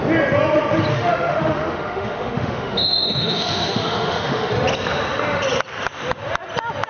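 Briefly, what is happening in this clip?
A basketball bouncing on a hardwood gym floor.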